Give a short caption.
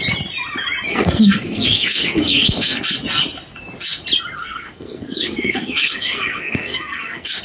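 Pet budgerigars chirping and chattering in bursts, broken by sharp clicks.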